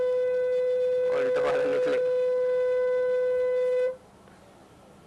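A loud, steady single-pitched tone that cuts off abruptly about three and a half seconds in, with a brief voice under it; after it stops, only a low background hum remains.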